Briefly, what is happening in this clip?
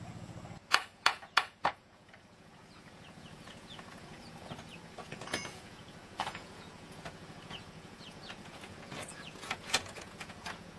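Hand-tool strikes on bamboo: sharp knocks in quick runs of about four, plus scattered single knocks, over a steady low hum.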